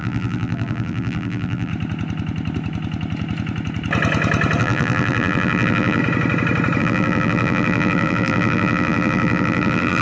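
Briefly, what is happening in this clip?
Single-cylinder diesel engine of a two-wheel hand tractor running steadily under load as it plows wet rice-paddy mud.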